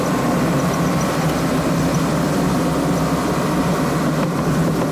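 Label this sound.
excavator engine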